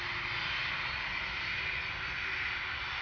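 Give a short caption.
Jet engines of a taxiing Boeing 747-400.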